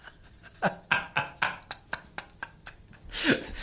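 Two men laughing quietly, a few short breathy bursts in the first two seconds and a breath near the end.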